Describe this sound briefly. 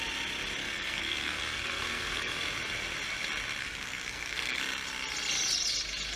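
Go-kart engine at full throttle, its pitch climbing again and again as it accelerates out of each corner and dropping back as it slows into the next, over a steady hiss of rushing air.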